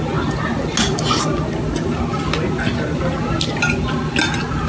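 Metal spoon and fork clinking and scraping on a plate as shrimp is cut up: a handful of separate short clicks, the loudest near the end.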